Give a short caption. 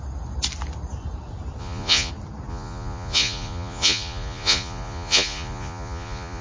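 Sharp clicks of flakes snapping off a flint point worked with a copper-tipped tool.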